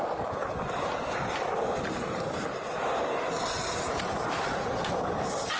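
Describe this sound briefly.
Skateboard wheels rolling on smooth concrete.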